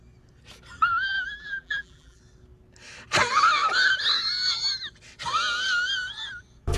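A high, wavering wail with a quivering vibrato, like exaggerated crying, in about four bouts with short silences between them; the longest comes in the middle.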